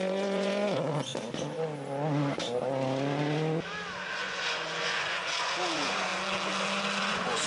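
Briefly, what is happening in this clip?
Turbocharged World Rally Cars accelerating hard past the roadside, each engine note climbing and dropping back again and again as the driver shifts up through the gears. Several cars go by one after another, with abrupt changes between passes.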